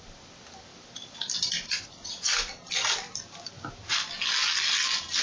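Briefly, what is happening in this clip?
Foil trading-card pack wrappers crinkling and tearing as packs are opened and the cards handled. The crackling rustles come in four clusters with pauses between them.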